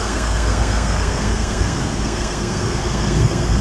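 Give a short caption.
Steady rush of floodwater running down a flooded street.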